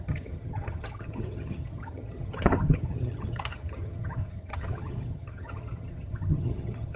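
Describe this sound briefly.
Several guinea pigs biting and chewing a raw cauliflower: a rapid, irregular scatter of small crisp crunches.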